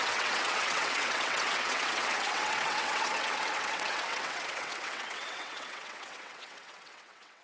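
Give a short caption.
Large audience applauding, with a few short whistles.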